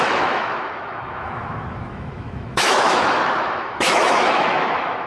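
Two gunshots about a second apart, each ringing on in the hard echo of an indoor shooting range. The fading echo of an earlier shot is heard at the start.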